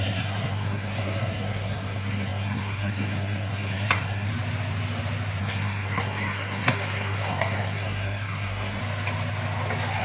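Steady low hum with an even hiss beneath it, broken by a light metal click about four seconds in and another about six and a half seconds in, like a spoon tapping a cooking pot.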